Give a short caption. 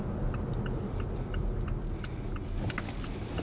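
Cabin sound of a Mazda6's 2.2-litre SKYACTIV-D turbodiesel with six-speed automatic through a right turn: a quiet engine hum and road noise.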